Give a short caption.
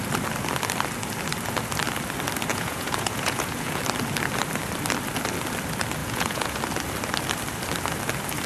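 Steady rain falling and pattering, with many small drop ticks throughout.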